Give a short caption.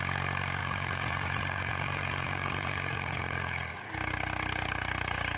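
Massey Ferguson MF 240 tractor's three-cylinder diesel engine running steadily under load while pushing soil with a front blade.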